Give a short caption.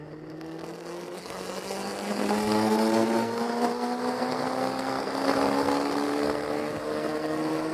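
Motorcycle engine under the rider, pulling up through the gears with its pitch rising in repeated sweeps.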